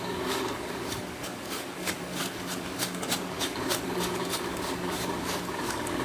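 Scattered faint clicks and rubbing from a stainless-steel automatic livestock syringe being handled and twisted apart by hand, over a steady low hum.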